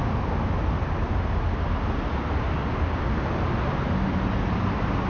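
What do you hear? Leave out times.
Steady road traffic on a multi-lane highway below, engines and tyres of passing cars and trucks running continuously.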